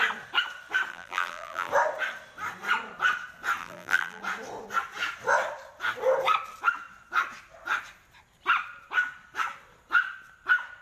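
A dog barking over and over in short, sharp barks, about two a second.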